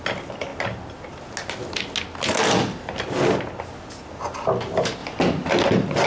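Metal busway joint parts being handled and slid into place on the housing: scattered clicks and knocks, with two louder scraping slides, one about two seconds in and one near the end.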